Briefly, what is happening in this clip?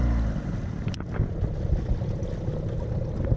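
An engine running steadily.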